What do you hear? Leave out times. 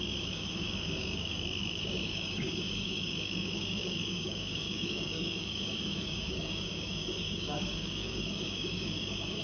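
A steady high-pitched drone over a low background hum.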